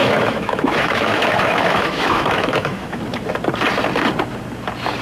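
Sheets of paper rustling and crackling as they are handled and shuffled on a desk, busiest in the first couple of seconds.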